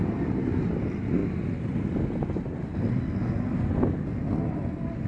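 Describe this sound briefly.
Motorcycle engines running at low speed as a group of motorbikes pulls away together, with wind noise on the microphone.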